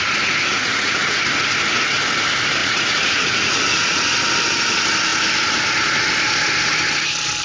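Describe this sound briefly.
Racing kart engine heard from onboard, running continuously at speed with a dense hiss of wind and road noise.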